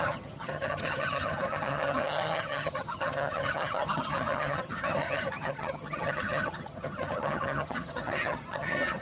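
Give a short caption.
Domestic geese honking almost without pause as the flock feeds on vegetable scraps, with a few louder bursts of calling.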